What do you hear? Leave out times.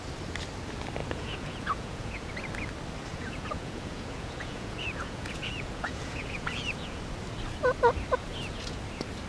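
A small flock of chickens softly clucking and peeping in short, scattered calls.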